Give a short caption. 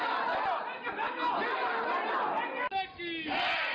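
A packed crowd of men shouting and clamouring all at once.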